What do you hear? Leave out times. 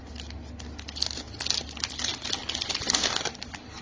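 Nestlé KitKat wrapper being torn open and crinkled by hand.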